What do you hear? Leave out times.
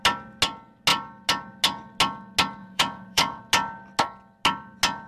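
Hammer driving the steel retainer pin into a Chevrolet P30 rear brake caliper, each blow a sharp, ringing metallic clink.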